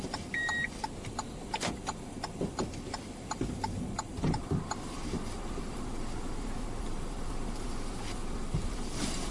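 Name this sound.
car indicator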